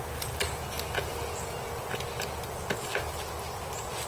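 A few short, sharp clicks, spread irregularly, of a screwdriver and fasteners working against the seat's metal swivel-mount plate as screws are driven into the plastic seat base.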